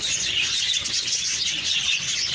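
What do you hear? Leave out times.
A flock of small parrots in a colony cage chirping and chattering continuously in a dense, high-pitched din.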